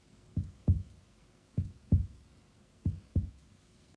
Sound effects > Human sounds and actions
Recorded by knocking on the wall with knuckles.